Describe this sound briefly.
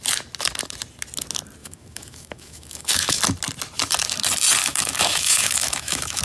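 A foil trading-card pack of 2020 Panini Contenders Draft Picks being handled and torn open by hand.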